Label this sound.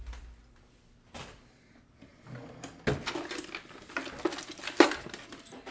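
desk handling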